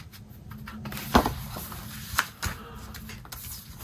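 Paper and card being handled on a tabletop: soft rustling with a few light taps, the loudest about one and a half seconds in.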